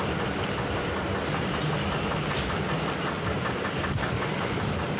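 Rava dosa batter and oil sizzling on a hot dosa griddle, a steady dense crackle of tiny pops.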